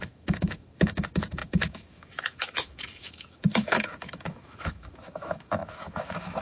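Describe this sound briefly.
Inking and stamping with a clear stamp in a hinged stamp-positioning tool.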